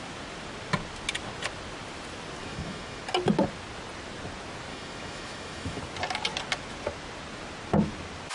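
Small clicks and clinks of a plastic soup cup going into a small electric rice cooker's inner pot, then three loud clinks as its glass lid is set on. About eight seconds in comes a single sharp clack, the loudest sound, as the lid's side clips are snapped shut.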